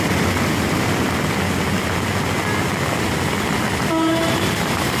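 Steady hiss of heavy rain and traffic driving through a flooded road, with a short vehicle horn honk about four seconds in.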